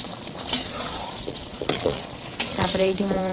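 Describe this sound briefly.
Chicken curry gravy simmering and sizzling steadily in an aluminium kadai.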